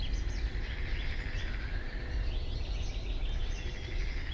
03:30 Berlin, Wuhletal - Wuhleteich, wetland
Deutschland, June 2021